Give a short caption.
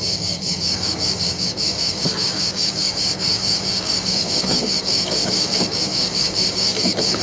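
Crickets chirring faintly, a steady, rapidly pulsing high trill.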